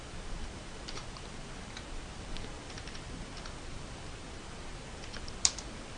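Computer keyboard keys tapped in short, scattered keystrokes, with one louder keystroke near the end.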